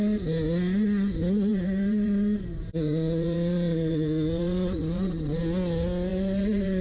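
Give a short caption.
Husqvarna motocross bike's engine revving under hard riding.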